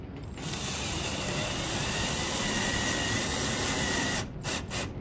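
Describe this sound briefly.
Power drill driving a small wood screw through a motherboard mounting hole straight into the wooden base without a pilot hole.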